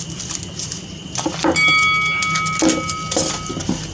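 Paper wrapping rustling, with knocks and clicks, as a wooden air-rifle buttstock is unwrapped and handled. Under it a ringing tone starts a little under two seconds in and fades away over about two seconds.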